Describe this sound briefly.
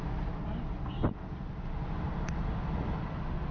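Steady engine and road rumble of a vehicle on the move, with a few sharp clicks or knocks.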